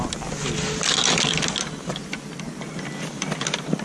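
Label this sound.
handling noise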